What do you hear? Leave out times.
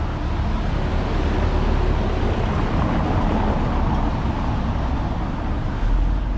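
Cars driving past on a cobbled town street, over a steady rushing background noise.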